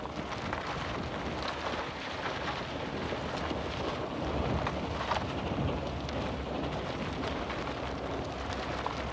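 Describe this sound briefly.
Steady rushing noise, like heavy rain, with a low rumble underneath.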